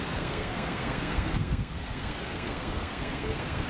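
Strong wind buffeting the microphone: a steady rushing with heavy low rumbles, and a harder gust about one and a half seconds in.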